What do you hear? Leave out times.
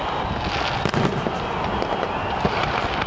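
Fireworks display.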